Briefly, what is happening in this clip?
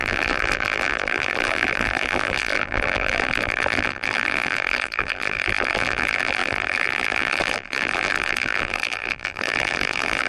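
Crab net being hauled and handled at the water's surface.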